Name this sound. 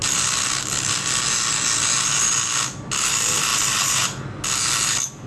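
rotary tool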